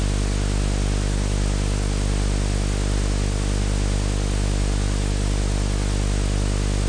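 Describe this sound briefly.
Steady electrical hum and hiss with no other sound in it: the camcorder's audio track recorded with its microphone unplugged.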